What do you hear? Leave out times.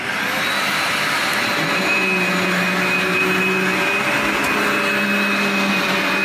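Simplicity Synergy upright vacuum switched on.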